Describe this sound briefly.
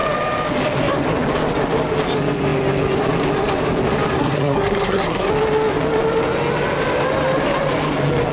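Subaru Impreza 555 Group A rally car's turbocharged flat-four engine heard from inside the cabin, running hard under load on a stage.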